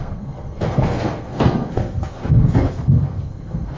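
Kittens playing: a run of irregular soft thumps and knocks, about five in a few seconds, the loudest near the middle.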